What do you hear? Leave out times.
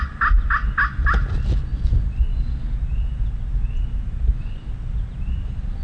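Wild turkey yelping.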